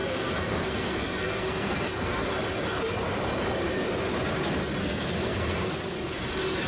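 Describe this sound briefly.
Freight train tank cars rolling past on steel wheels: a steady, loud rumble with clicking as the wheels cross rail joints.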